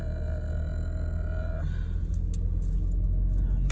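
Low, steady rumble of a car driving slowly, heard from inside the cabin. A steady high tone holds for the first two seconds or so and cuts off abruptly, and a few faint clicks follow.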